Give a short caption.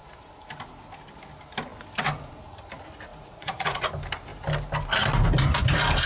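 Wire fastening on a wooden plank door being twisted and worked loose by hand: scattered clicks.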